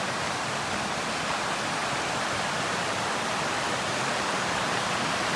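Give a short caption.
Mountain creek rushing over rocks, running high with snowmelt.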